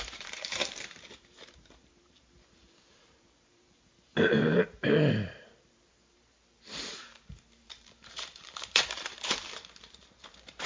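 Foil trading-card pack wrappers crinkling and cards being shuffled and set down on stacks, in scattered rustles and light clicks. About four seconds in, the person handling them gives two short coughs.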